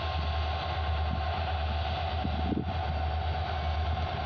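Twin WDG4 diesel locomotives with EMD two-stroke engines running in a steady, loud drone as they haul a heavy goods train slowly into the yard.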